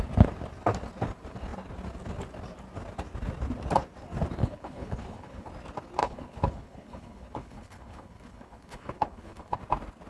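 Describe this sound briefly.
Scattered clicks and light knocks of a long screwdriver turning screws into the plastic control-panel housing of an automatic washing machine, with the plastic board cover tapping as it is pressed into place.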